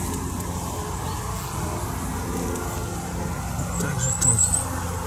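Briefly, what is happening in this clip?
Steady low hum of a distant engine, with no change in pitch throughout.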